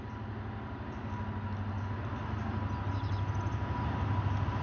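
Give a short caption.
HO scale model freight train rolling past, led by diesel locomotives: a steady diesel engine rumble with wheels clicking on the track.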